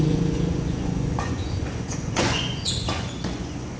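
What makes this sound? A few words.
vehicle engine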